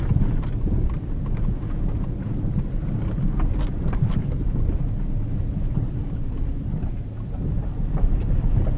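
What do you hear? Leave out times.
In-cabin sound of a Hyundai Tucson JM with a 2.0-litre petrol engine driving slowly on a rough dirt road: a steady low rumble of engine and tyres.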